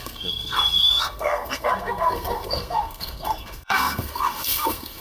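A dog yipping and whining in short calls, with a thin high whistle-like tone about half a second in.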